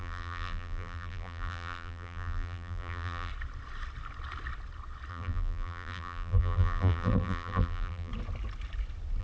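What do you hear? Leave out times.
Shallow water splashing and sloshing around a wading Pembroke Welsh Corgi puppy, with a steady low rumble of wind on the microphone. A few louder splashes stand out.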